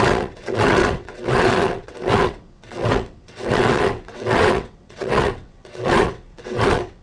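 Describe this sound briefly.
Blendtec Designer 725 blender pulsing chunky chicken salad ingredients (chicken, apple, celery, walnuts), chopping them down.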